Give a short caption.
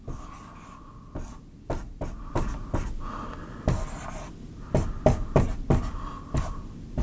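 Dry-erase marker drawing on a whiteboard.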